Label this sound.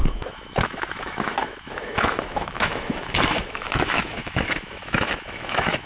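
footsteps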